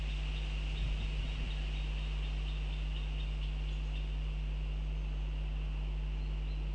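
Steady low electrical hum and hiss from a nest webcam's microphone. Over the first half, a quick run of faint, short, high bird notes, about three a second.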